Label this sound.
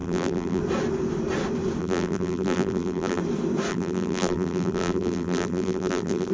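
hand saw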